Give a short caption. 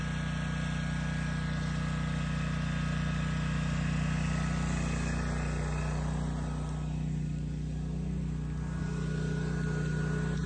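Wright 32-inch stand-on mower's engine running steadily at an unchanging speed.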